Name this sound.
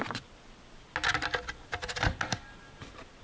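battery charger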